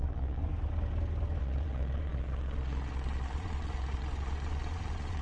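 Deutz air-cooled diesel tractor engine idling steadily, a strong even low rumble.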